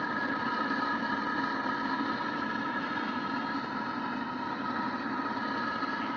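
Homemade aluminium-melting furnace firing hard with the fire turned up: a steady rushing noise with a few steady whining tones on top, unchanging throughout.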